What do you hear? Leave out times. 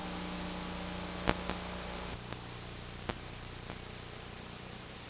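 Steady hiss and low hum from a blank stretch of VHS tape playback.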